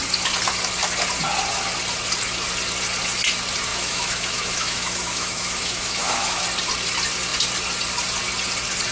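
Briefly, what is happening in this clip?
Water dripping slowly from a drip-acclimation line of airline tubing into a plastic tub of water.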